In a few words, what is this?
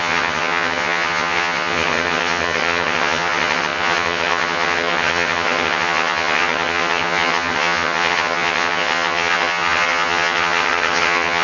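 audience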